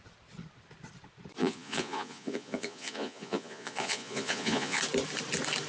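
Bark being pried and peeled off a log with a chisel: irregular crackling, clicking and tearing as the strips come away, starting about a second in and growing busier, with one sharp snap near the end.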